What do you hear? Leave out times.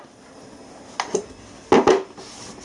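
A cloth rubbing on a steel bearing cup and its flanged metal housing as they are wiped clean.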